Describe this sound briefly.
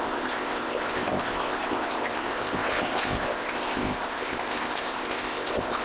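River water flowing and rushing steadily around the wader.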